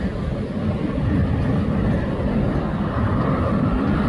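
Jet airliners taxiing, their engines at low thrust making a steady rumble, with a faint higher whine growing in toward the end.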